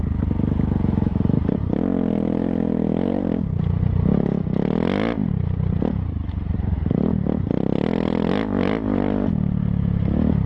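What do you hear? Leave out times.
Dirt bike engine revving up and down as it climbs a rough trail, its pitch rising and falling with the throttle. Clatter and scrape of the bike over rocky ground mixes in.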